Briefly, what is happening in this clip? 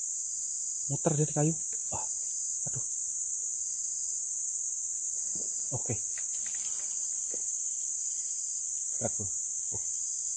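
A steady chorus of forest insects: a continuous high-pitched buzz in two pitches that holds unchanged throughout.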